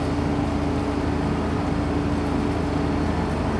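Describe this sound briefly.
A parked truck engine idling with a steady hum.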